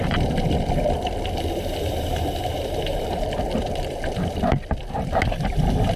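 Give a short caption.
Muffled underwater sound from a scuba dive: a steady low rushing noise with scattered sharp clicks and a few louder knocks.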